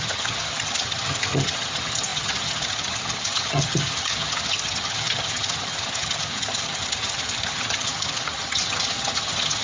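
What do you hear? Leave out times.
Soft tofu and zucchini pancake batter frying in oil in a pan: a steady sizzle full of small crackles.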